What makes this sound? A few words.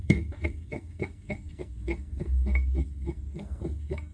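screwdriver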